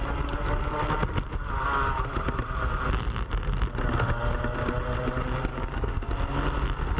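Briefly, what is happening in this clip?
Onboard sound of a racing kart's engine at race pace, its pitch rising along the straights and falling away into the corners, over and over, with short knocks from the kart running over the track.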